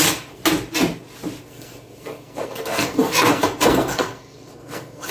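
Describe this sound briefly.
Parts being handled inside a stainless-steel chicken plucker drum: irregular bouts of knocking, clatter and rustling, about six of them, over a faint low hum.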